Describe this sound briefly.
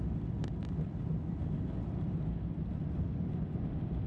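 Inside the cabin of an Airbus A350-1000 on its takeoff roll: the Rolls-Royce Trent XWB-97 engines at takeoff thrust give a loud, steady rumble.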